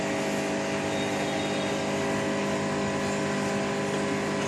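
Steady low electrical hum, like mains hum from an appliance, with a faint click near the end.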